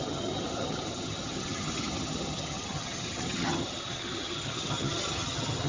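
Shower running: a steady hiss of water spraying into the tub, with a low hum joining about five seconds in.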